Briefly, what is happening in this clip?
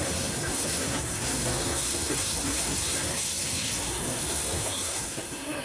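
Double-stack intermodal well cars rolling past at speed: a steady rumble of steel wheels on rail, with high-pitched wheel squeal and some clatter of wheels over rail joints.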